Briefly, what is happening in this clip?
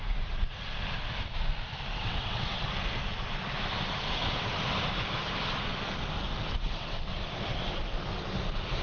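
Jet engines of an Embraer E190 airliner (General Electric CF34 turbofans) running steadily over a low rumble. The engine noise swells and eases several times.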